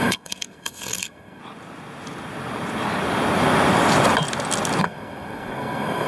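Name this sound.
background noise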